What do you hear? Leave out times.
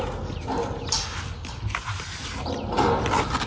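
Steel trowel scraping and smoothing wet cement render on a concrete footing, in repeated irregular strokes.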